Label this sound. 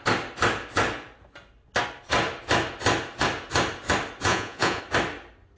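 hammer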